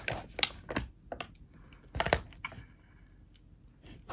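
Plastic bag of frozen meatballs crinkling and crackling as it is handled, in short clusters of clicks, mostly in the first second and again about two seconds in.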